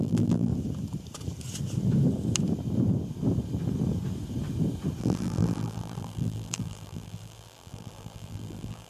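Wind buffeting the camera microphone: a loud, uneven low rumble that rises and falls, easing off in the last couple of seconds, with a few faint clicks.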